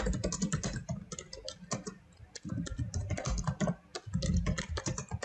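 Computer keyboard typing: a fast, faint run of key clicks with a short pause a little before the middle.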